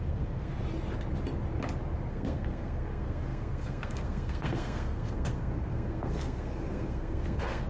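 Several light, sharp clicks and knocks at irregular intervals, about a second apart, over a steady low hum.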